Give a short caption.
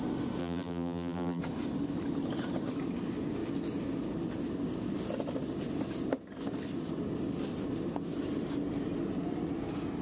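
SEPTA Market-Frankford Line AdTranz M4 train running along the track: a steady rumble of wheels on rail with clicks over the rail joints.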